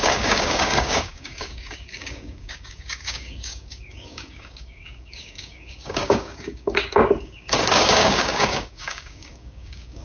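The plastic sleeve of vanilla wafers crinkling as cookies are pulled from it, in two bursts: at the start and again about eight seconds in. Between them come a few sharp clicks and taps as the wafers are handled and laid in the glass dish.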